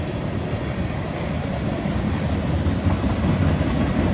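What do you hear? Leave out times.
Freight cars of a passing train rolling on a curve: a steady rumble of wheels on rail.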